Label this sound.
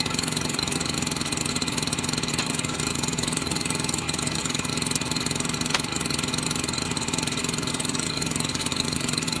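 mist blower engine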